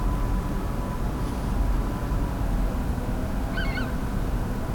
Berlin: Vermessungspunkt Friedel- / Pflügerstraße - Klangvermessung Kreuzkölln ::: 20.03.2011 ::: 04:20